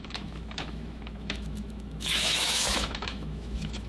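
A katana blade slicing through a hand-held catalogue page as a sharpness test: one dry hissing cut about two seconds in, lasting under a second, with a soft thump at its end. It is a clean cut, the sign of a sharp edge. Light paper rustles and clicks are heard around it.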